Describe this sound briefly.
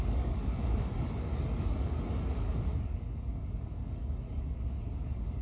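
Nishi-Kyushu Shinkansen N700S train running at speed, heard from inside the passenger cabin.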